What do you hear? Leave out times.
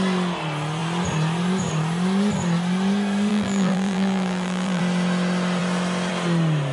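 Turbocharged 4G64 four-cylinder in a 1987 Chrysler Conquest doing a burnout, held at high revs over the screech of its spinning rear tyres.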